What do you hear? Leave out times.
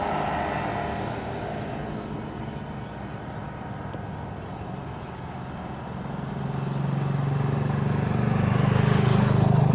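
Engines of motor vehicles going past, over a steady low engine hum.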